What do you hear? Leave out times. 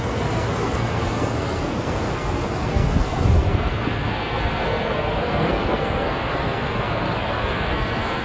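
Steady rush of the New River's current flowing around the wading angler, mixed with wind buffeting the microphone.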